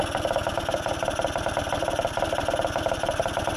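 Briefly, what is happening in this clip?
Suzuki RG80 single-cylinder two-stroke engine running on a stand, with a rapid firing beat.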